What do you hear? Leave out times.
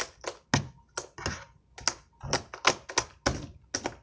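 Hands slapping and pressing a soft, sticky homemade slime against a tabletop.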